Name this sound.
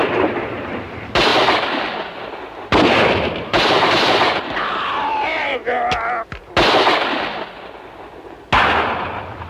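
gunshot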